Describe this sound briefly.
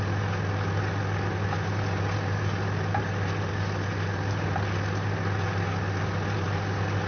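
Thick beef sauce simmering and bubbling in a pan on the stove, over a steady low hum, with a few light clicks of the stirring spoon.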